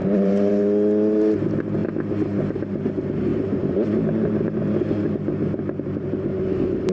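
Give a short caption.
Yamaha MT-09's inline-three engine through a Yoshimura R55 slip-on exhaust, running under way. Revs stay mostly steady.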